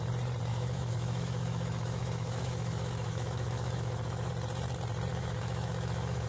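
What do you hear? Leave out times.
Drag-racing funny car's engine idling steadily and loud on the line, a low, even rumble with no revving.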